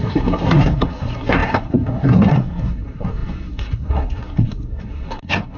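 Knocks and thuds from handling the hinged wooden lid of a boat's stern cabinet as it is lifted open. The heaviest thuds come about a half and two and a half seconds in, and a sharp knock about five and a half seconds in.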